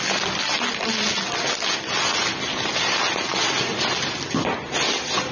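Packaging rustling and crinkling as a small item is unwrapped and handled by hand, with scattered clicks and taps.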